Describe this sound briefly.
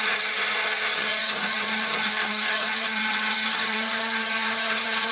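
Oscillating multi-tool with a long plunge-cut saw blade running steadily while cutting into a wooden slab: a constant buzzing hum over a rasping hiss.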